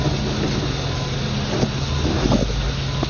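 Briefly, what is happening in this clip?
Steady low machine hum with a faint steady high tone over it, and a few soft rustles.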